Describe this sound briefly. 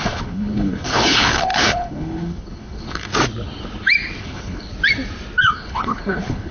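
A dog whimpering.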